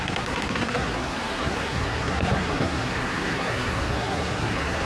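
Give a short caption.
Steady rain falling, an even hiss of drops.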